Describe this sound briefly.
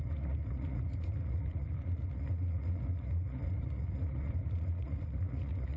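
Steady road and wind noise of a bicycle riding over wet pavement, picked up by a seat-post-mounted action camera, with a strong low hum under it.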